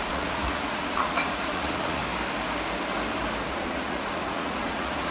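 Steady whir and hiss of a running fan, with two small ringing clinks of metal or glass close together about a second in.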